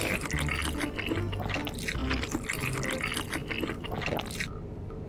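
Jjajangmyeon noodles being slurped into the mouth, then chewed with a rapid run of small mouth clicks and smacks, in close-up ASMR eating sound. The chewing stops about a second before the end.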